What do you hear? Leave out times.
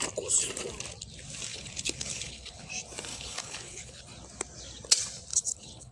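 Scattered small metallic clicks and knocks of a wrench and hands working at the rear axle of a child's bicycle, loosening the fittings to take off the training wheels.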